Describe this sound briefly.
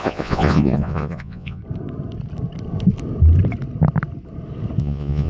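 Seawater sloshing and splashing around a camera at the surface.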